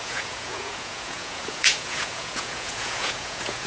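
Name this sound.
clicks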